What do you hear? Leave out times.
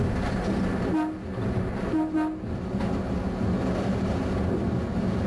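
Meitetsu Panorama Car (7000 series electric train) running steadily at speed, heard from inside the car: a continuous hum with steady tones, wheel noise and rail-joint clatter.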